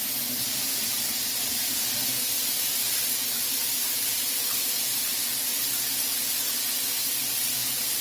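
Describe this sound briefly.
Steady hiss of a kitchen tap running while hands are washed, over whole chicken wings frying in hot oil in the pan.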